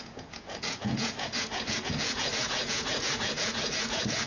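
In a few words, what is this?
hacksaw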